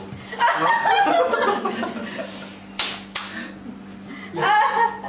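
Group laughter and excited wordless voices, with two sharp slaps about three seconds in, a third of a second apart.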